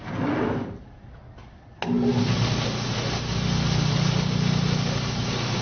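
Grizzly knife-blade belt sander grinding Micarta knife handle scales. A loud, steady grinding noise starts suddenly about one and a half seconds in and holds. The old, worn belt is burning the Micarta rather than cutting it down.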